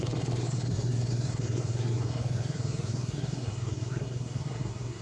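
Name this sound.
engine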